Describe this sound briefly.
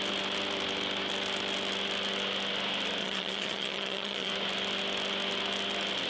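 Honda engine on a Husqvarna walk-behind push mower catching on the first pull and running steadily at speed, with a high whine over the engine note, and running really well.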